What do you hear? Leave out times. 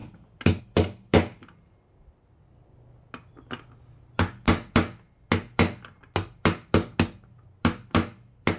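Hammer blows on a socket used as a bearing driver, tapping a sealed ball bearing into the dirt bike's rear wheel hub by its outer race.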